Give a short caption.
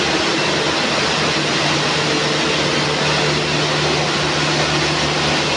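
Nylon zipper coil sewing machines running steadily on a factory floor: a loud, unbroken machine din with a low hum, as the coil is sewn onto the zipper tape.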